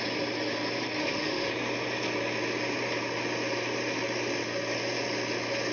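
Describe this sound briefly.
JCB 3DX backhoe loader's diesel engine running steadily under digging load, with a high steady whine over the engine noise.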